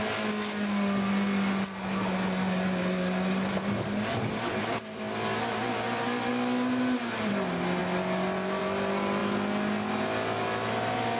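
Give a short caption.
Race car engine heard from inside the cabin at racing speed, climbing in pitch through the revs and dropping back at each gear change, several times over.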